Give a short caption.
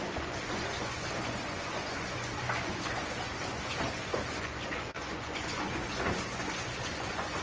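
Heavy rain falling steadily on a wet concrete pavement, with many individual drops splashing in the surface water.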